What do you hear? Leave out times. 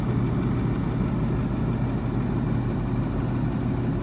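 2008 Ford F350's 6.4-litre Power Stroke V8 turbo diesel idling steadily.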